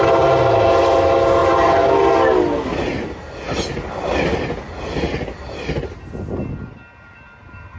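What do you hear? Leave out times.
Grade-crossing warning bells ringing as a passenger train approaches and sounds its horn in several blasts.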